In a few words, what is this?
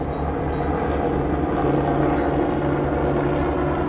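aircraft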